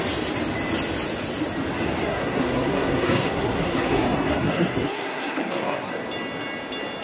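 A train rolling past close by: cars and wheels rumbling, with thin squeals from the wheels. The low rumble cuts off suddenly about four and a half seconds in, and the rest fades.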